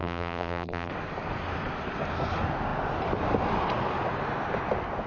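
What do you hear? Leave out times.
Road traffic passing close by.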